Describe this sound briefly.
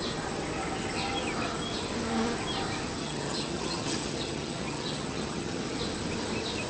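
A honey bee swarm cluster buzzing, the steady hum of many bees at once. A thin, steady high-pitched whine sits above the hum, with scattered short faint chirps.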